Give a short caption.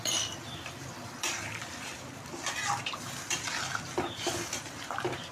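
A cooking spoon knocking and scraping against a pot as potatoes and spices are stirred in water.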